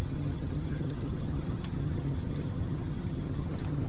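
Cabin noise of an Airbus A320neo on short final just above the runway: a steady low rumble of airflow and its CFM LEAP-1A engines at approach power, growing a little louder near the end.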